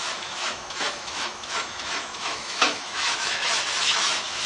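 Steel wool scrubbing the edge of a cherry tabletop in quick back-and-forth scratchy strokes, about three a second, lifting the old finish softened by chemical stripper.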